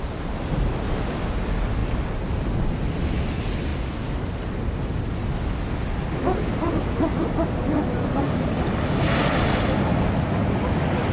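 Sea surf washing on the shore with wind in a steady rush; a louder wave breaks about nine and a half seconds in.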